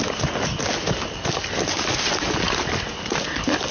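Footsteps of someone running over the ground: an irregular series of thuds and scuffs.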